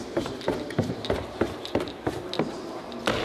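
Footsteps in sneakers going down hard stair treads: a quick, uneven run of taps, several a second, ending in a firmer step onto the concrete floor near the end.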